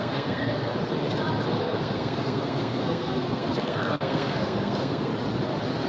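Steady murmur of a crowd of pilgrims talking and moving around, with no single voice standing out. There is a brief dropout about four seconds in.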